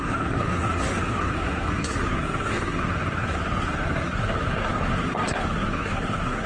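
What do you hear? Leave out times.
A steady mechanical hum throughout.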